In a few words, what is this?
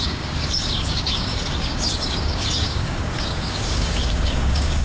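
bird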